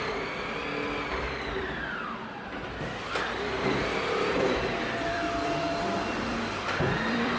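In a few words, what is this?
electric motor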